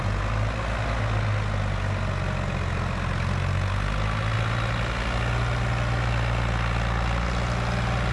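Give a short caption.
Tractor diesel engine working hard under heavy load while pulling a soil-laden trolley up a loose sandy slope. Its note stays steady.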